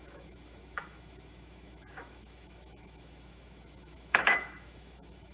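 A few faint ticks, then, about four seconds in, one loud brief clink of metal kitchenware that rings for a moment.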